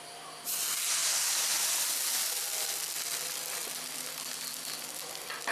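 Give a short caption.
Vellappam batter sizzling in a hot non-stick pan.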